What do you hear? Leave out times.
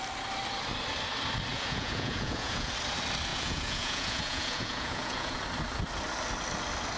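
Heavy diesel truck engine idling steadily.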